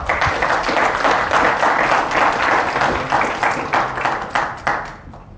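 Audience applauding: many hands clapping in a dense patter that starts right away and dies away near the end.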